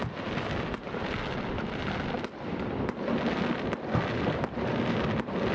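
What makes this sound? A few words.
fireworks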